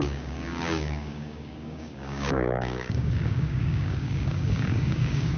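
Engine revving, its pitch swinging down and back up several times, then a steady loud rumble from about two and a half seconds in.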